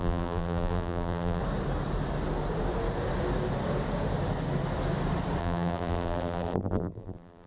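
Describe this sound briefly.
Steady rushing road and engine noise from a moving double-decker tour bus, with a deep rumble underneath.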